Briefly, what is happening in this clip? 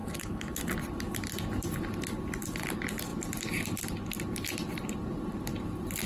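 Plastic liquid-soup sachet being torn open and squeezed out by hand: faint, scattered crinkles and sharp clicks of the packet.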